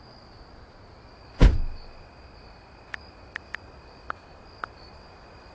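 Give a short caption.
Crickets chirping steadily.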